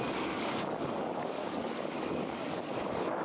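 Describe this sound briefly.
Twin-engine Airbus A319 jet airliner on short final and flaring for touchdown.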